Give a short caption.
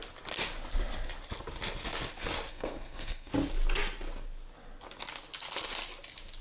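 Foil trading-card pack wrapper crinkling and tearing as it is handled and ripped open by hand.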